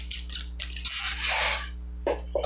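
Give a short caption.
A plastic action figure of the Rathalos monster being handled and set down on a wooden shelf.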